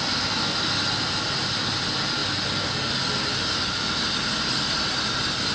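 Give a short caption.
Steam locomotive blowing off steam, a steady loud hiss.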